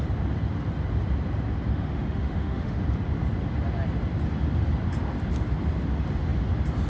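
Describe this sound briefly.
Steady low rumble of a Shinkansen bullet train running at speed, heard inside the passenger cabin.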